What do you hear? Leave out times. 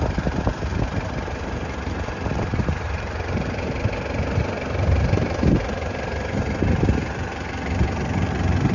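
Toyota 1KZ-TE 3.0-litre four-cylinder turbo diesel running at a steady idle with a diesel clatter, with a few short low thumps along the way.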